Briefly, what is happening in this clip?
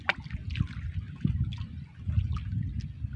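Water lapping and sloshing against a wooden outrigger boat's hull, with a low uneven wind rumble on the microphone. Scattered light clicks and taps come from fish being worked off the hooks of a multi-hook fishing line.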